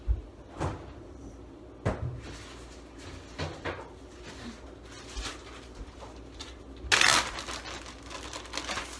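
Scattered knocks and clicks of someone moving about a kitchen out of view, doors and items being handled, with a louder noisy burst lasting about half a second roughly seven seconds in.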